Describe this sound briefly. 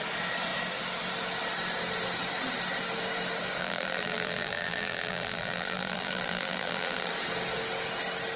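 ISD 323 split-frame pipe cutting and beveling machine running under load: its drive motor gives a steady whine over a hiss while the heavy tool post cuts the pipe wall and turns off curled metal chips.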